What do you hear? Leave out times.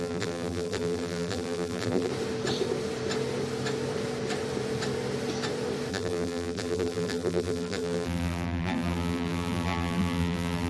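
Canon inkjet all-in-one printer running a copy job.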